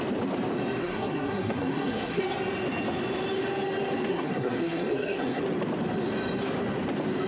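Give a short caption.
Double-stack intermodal container well cars of a freight train rolling past: a steady loud rumble and clatter of steel wheels on the rail, with a steady ringing tone over it.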